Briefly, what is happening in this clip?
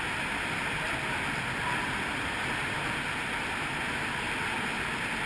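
Cave streamway running over small waterfalls and cascades: a steady rush of water.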